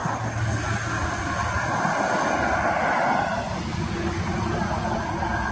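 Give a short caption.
Avro RJ85 jet airliner's four turbofan engines running with a steady rushing noise that swells and fades as it comes in to land and rolls out on the runway.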